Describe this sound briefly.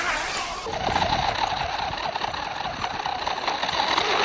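Tamiya Grasshopper RC buggy running: the electric motor and gears whine, rising and falling in pitch with the throttle, over tyre noise.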